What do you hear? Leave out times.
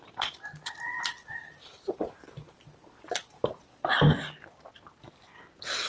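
Close-up chewing and mouth sounds of people eating rice and curry by hand, with fingers mixing food against stainless steel plates and scattered small clicks.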